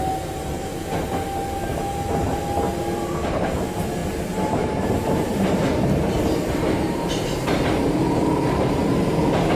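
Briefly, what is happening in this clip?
Ex-Hankyu electric train heard from inside the car.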